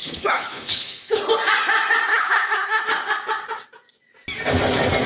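A person laughing hard: a quick run of pulsing ha-ha sounds lasting about four seconds. About four and a half seconds in, it breaks off and a different, dense, steady noise starts abruptly.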